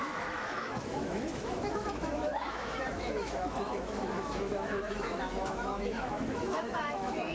bratislava, market at zilinska street - market atmosphere IV